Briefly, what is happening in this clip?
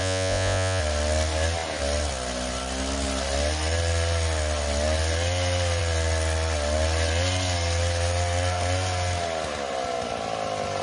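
Two-stroke chainsaw ripping lengthwise along a log under load, its engine pitch wavering as the chain bites.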